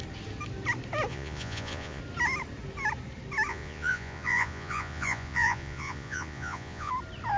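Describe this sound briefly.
A puppy whimpering and yipping.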